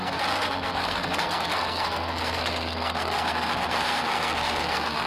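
Race car engine running hard, very loud and overdriven on the microphone. Its pitch holds fairly steady and steps about one and a half seconds in and again near the end.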